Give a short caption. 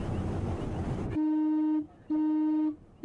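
Wind on the microphone and rushing water.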